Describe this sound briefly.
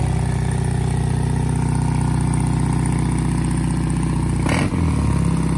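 BMW R80's air-cooled flat-twin boxer engine running steadily at idle after a cold start.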